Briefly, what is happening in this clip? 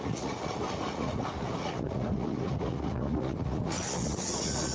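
DEMU passenger train running at speed, heard from its open doorway.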